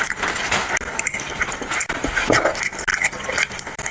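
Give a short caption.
Hands pulling apart a curried whole mutton head: soft tearing and crackling of the cooked meat and bone.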